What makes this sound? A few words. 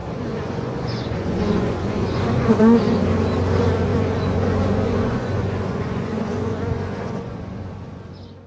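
bees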